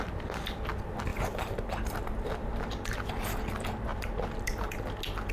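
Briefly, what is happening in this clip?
Close-miked crunching and chewing of crisp chicken feet in Thai sauce: many short sharp crunches through the whole stretch.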